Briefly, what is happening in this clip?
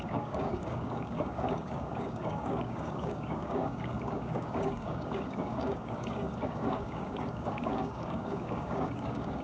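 GE dishwasher washing: water spraying and sloshing inside the tub.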